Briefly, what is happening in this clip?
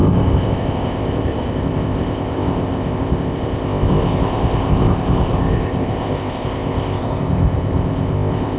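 Steady rush of airflow buffeting the camera microphone of a paraglider pilot in flight.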